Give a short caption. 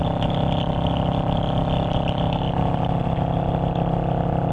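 Yamaha V-Star 650's V-twin engine running steadily at cruising speed, heard from the saddle with wind rushing past.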